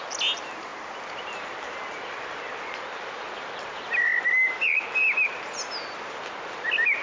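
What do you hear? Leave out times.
Songbirds singing in short bursts of repeated notes over the steady rush of mountain streams.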